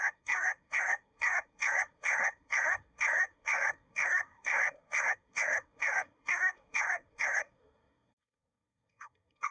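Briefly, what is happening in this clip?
See-see partridge calling.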